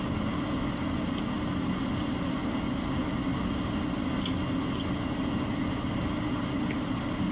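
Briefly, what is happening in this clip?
Steady low rumbling noise at an even level.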